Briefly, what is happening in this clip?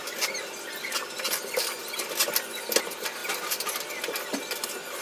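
Fast-forwarded room sound: a jumble of rapid scattered clicks and ticks.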